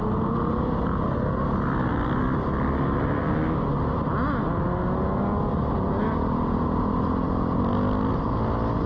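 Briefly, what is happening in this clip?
Dirt bike engine running on the move, its pitch rising and falling over and over with throttle and gear changes, with other motorcycle engines around it.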